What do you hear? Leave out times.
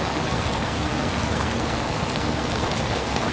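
Steady freezing rain falling on shallow water and ice: an even hiss of rain with many small drop ticks and no change throughout.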